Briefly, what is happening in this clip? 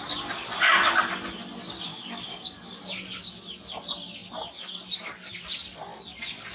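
Small birds chirping busily, many short, quick, falling chirps overlapping.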